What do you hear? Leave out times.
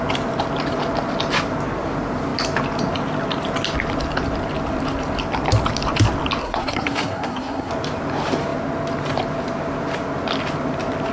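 A dog eating rice cake soup from a glass bowl: chewing and biting, with small sharp clicks of teeth against the glass.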